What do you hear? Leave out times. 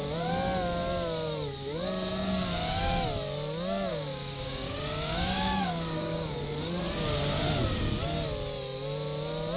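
An FPV quadcopter's four 2207 brushless motors whine as heard by its onboard camera, the pitch rising and falling as the throttle changes.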